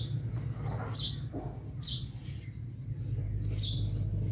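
A bird chirping over and over, a short high falling chirp about once a second, over a steady low hum.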